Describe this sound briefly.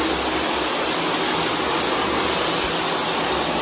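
Water running steadily from a bathtub tap, an even rushing hiss.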